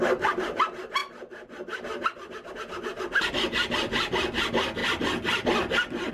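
A hand hacksaw cutting through a thin wooden batten, back-and-forth strokes at about four a second, stopping abruptly near the end.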